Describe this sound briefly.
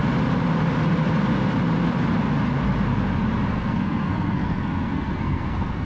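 Tractor-drawn Air-O-Fan air-blast orchard sprayer running: a steady loud rush from its big fan blowing water spray, over the tractor engine working at steady revs.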